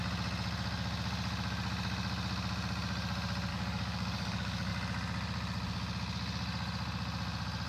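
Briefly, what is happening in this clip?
Pasquali 425 compact tractor's 30 hp engine running steadily under load as it pulls a two-furrow plough through garden soil.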